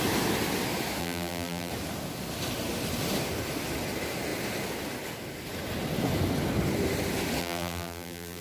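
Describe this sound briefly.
Surf breaking on a sandy beach, mixed with wind buffeting the microphone.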